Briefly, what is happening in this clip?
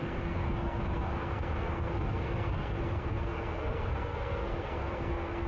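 Airbus A340's four jet engines at taxi power: a steady rumble with a faint, even whine over it.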